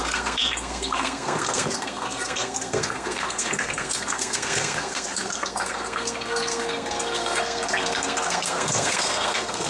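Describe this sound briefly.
Blended june plum and ginger juice pouring and trickling through a metal mesh strainer into a plastic jug, with a spoon stirring the pulp in the strainer and clicking against the metal. A few louder knocks come through.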